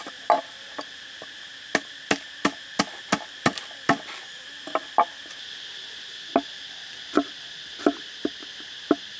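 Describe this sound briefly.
Cleaver blade knocking on a wooden cutting board as garlic cloves are sliced and minced.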